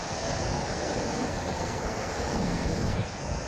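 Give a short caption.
Big whitewater rapids rushing and churning around a kayak, with water splashing over the boat: a loud, steady rush of water.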